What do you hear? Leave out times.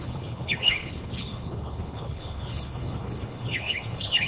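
Birds chirping continuously, many short quick calls overlapping, over a faint low hum.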